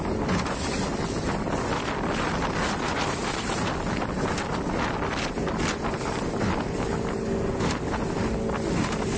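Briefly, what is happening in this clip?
Motorboat running at speed, its engine a steady drone under heavy wind noise on the microphone, with water rushing and spraying off the hull.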